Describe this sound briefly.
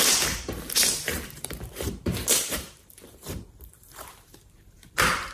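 Hands squishing, pressing and folding a large mass of glossy slime.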